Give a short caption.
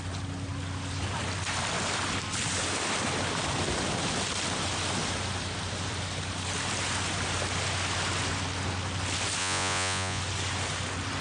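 Small ocean waves breaking and washing up on a sandy beach.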